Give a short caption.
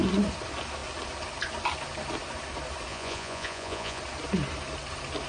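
A person eating.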